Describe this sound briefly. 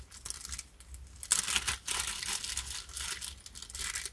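Plastic packaging crinkling and rustling in irregular bursts as small parts are rummaged through.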